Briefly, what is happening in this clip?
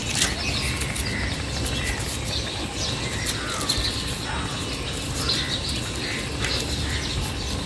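Outdoor street ambience.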